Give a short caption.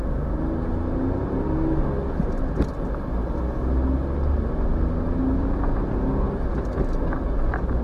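Suzuki Every kei van driving on a snow-covered road, heard from inside the cab: a steady low rumble of engine and tyres, with the engine note rising and falling. A few sharp clicks come through.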